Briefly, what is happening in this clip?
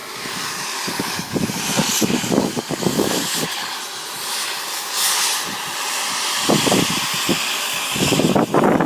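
Power tools running in short bursts, made up of rapid runs of clicks, while bolting together a stainless-steel feed bunk, over a steady hiss.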